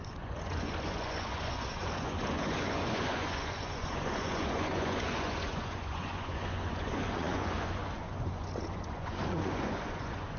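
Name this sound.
wind and waves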